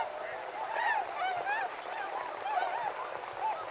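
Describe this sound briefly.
A flock of waterfowl calling constantly: many short, overlapping calls from many birds at once, with no pause.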